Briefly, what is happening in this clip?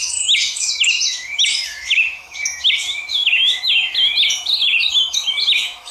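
Several wild Brazilian songbirds singing at once: overlapping phrases of quick chirps and fast trills, with a few short pauses.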